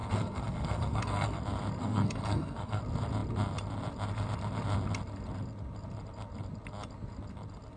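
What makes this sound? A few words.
bicycle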